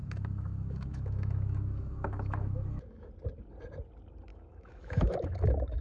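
Noise from a kayak on the water: a steady low rumble with scattered clicks and knocks. It cuts off abruptly about three seconds in, and quieter, irregular handling knocks and water noise follow, loudest about five seconds in.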